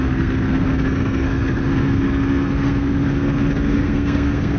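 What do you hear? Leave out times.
Triumph Speed 400's single-cylinder engine running hard at highway speed.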